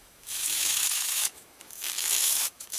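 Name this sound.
straight razor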